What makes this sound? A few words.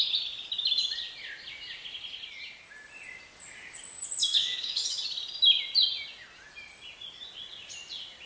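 songbird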